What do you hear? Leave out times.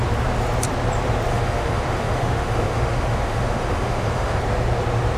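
Steady rushing of flowing creek water.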